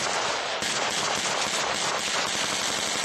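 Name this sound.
machine gun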